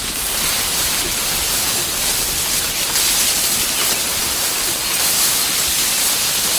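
Steady rustling and swishing of tall grass and brush as a riding elephant pushes through the vegetation at speed.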